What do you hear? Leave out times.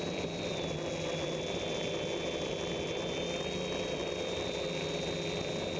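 DJI F550 hexacopter's six brushless motors and propellers running in flight, heard close from the onboard camera: a steady high whine with a lower hum beneath, its pitch dipping and recovering slightly a few times as the motors adjust their speed.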